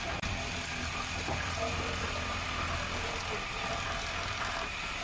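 Belt-driven circular saw running and ripping a wooden plank lengthwise, with a steady low hum and a steady high whine; a sharp knock about half a second in.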